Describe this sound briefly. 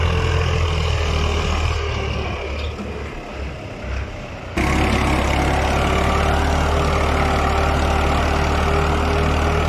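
Al-Ghazi tractor's diesel engine running steadily under load as it pulls a five-tine cultivator through the soil, with a deep rumble and a steady whine.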